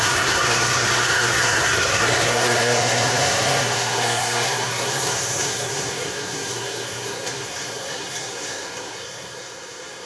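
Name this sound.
rumbling noise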